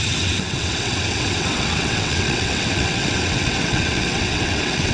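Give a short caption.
Small liquid-propellant rocket engine with an ablative combustion chamber in a static hot fire: a loud, steady roar of the exhaust jet with no let-up.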